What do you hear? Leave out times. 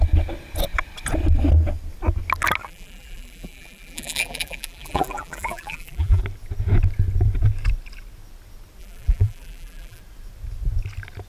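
Underwater sound through a camera's waterproof housing as a snorkeler swims.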